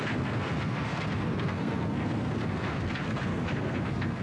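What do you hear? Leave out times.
Wind buffeting the microphone: a steady, loud rush with rapid crackling gusts throughout.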